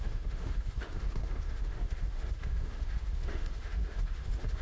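YT Capra Core 3 MX mountain bike descending a rough trail: a steady deep rumble of tyres and wind on the microphone, with frequent irregular rattles and knocks from the bike.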